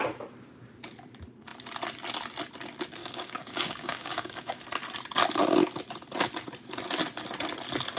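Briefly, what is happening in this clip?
A few light clicks and one sharp knock as the card box is handled.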